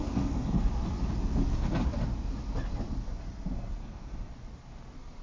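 JR West 105 series electric train rolling slowly along the platform as it arrives, a low rumble with a few clacks from the wheels, fading as it slows to a stop.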